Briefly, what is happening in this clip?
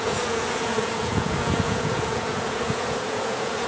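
Honey bees of an opened hive buzzing: a steady, even hum.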